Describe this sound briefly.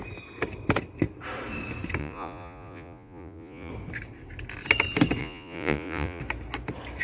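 Handling noise of a cabin air filter being pushed into its plastic housing: irregular plastic clicks, knocks and scrapes, with several short high squeaks. The fit is tight.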